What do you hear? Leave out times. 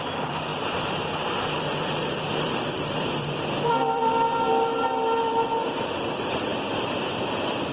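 Diesel passenger train with LHB coaches rumbling steadily across a steel truss bridge, led by a WDP-4 locomotive.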